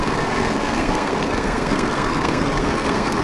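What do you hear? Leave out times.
Loud, steady rushing noise of wind on the camera microphone and a bicycle's tyres rolling on asphalt at speed.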